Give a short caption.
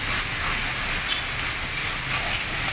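Pressure washer spraying water from a hand-held wand.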